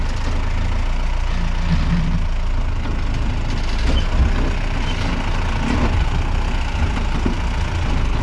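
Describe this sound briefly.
Off-road jeep's engine running steadily as it drives over a rough dirt track, with a few sharp knocks and rattles from the bumpy ride.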